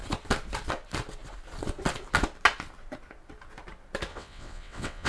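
A deck of Grand Jeu Lenormand cards being shuffled by hand: a rapid run of clicks and flicks as the cards slide over one another, coming in bursts with a lull around three to four seconds in.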